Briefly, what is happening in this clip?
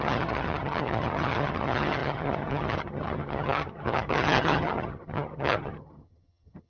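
Gusty wind buffeting the camera microphone, a rough rumbling noise that swells and falls in gusts.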